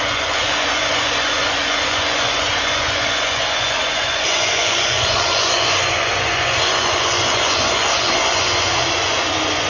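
Electric hand mixer running steadily at speed, its twin beaters whipping Chantilly cream powder and lemon juice into a stiff mousse in a glass bowl; near the end the motor winds down and stops.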